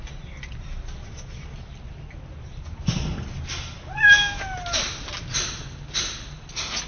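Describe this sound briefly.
Kitten meowing.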